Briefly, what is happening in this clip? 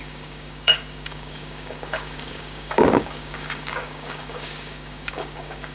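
Mouth and breath sounds of a man holding a sip of whisky in his mouth.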